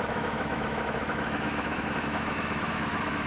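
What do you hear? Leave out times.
OMC V-6 outboard running steadily with its lower unit out of the water.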